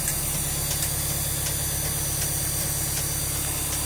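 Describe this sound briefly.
A fire truck's diesel engine idling steadily, heard from inside the cab.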